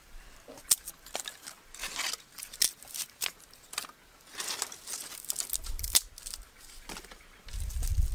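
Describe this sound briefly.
Dry sticks snapping and cracking as they are broken by hand for kindling, in irregular sharp cracks.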